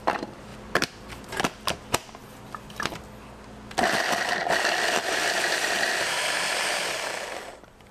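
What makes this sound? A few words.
food chopper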